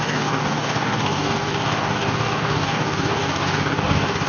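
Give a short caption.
Small engine running steadily at an even speed, a constant droning hum, as a motorized feed cart dispenses feed.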